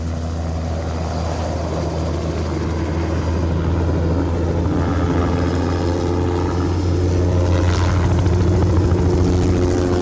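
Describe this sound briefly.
Bell 206 JetRanger helicopter, its two-bladed main rotor and turboshaft engine, flying low overhead.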